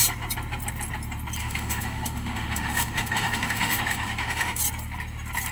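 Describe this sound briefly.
Tata Hitachi Zaxis 33U mini excavator's diesel engine running steadily under load as it levels soil with its dozer blade, with rattling and scraping from the tracks and blade.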